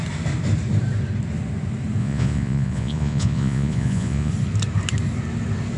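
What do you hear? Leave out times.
A steady low rumble throughout.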